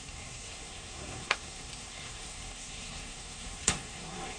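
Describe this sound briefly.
Dry willow firewood burning in a small DIY wood-burning tent stove: a steady hiss with occasional sharp pops and crackles, not excessive.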